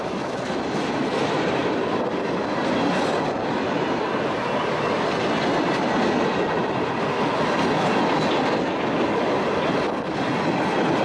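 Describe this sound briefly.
CSX freight train's cars rolling past close by: a continuous rumble of steel wheels on rail, with a rapid clickety-clack as the wheels cross rail joints.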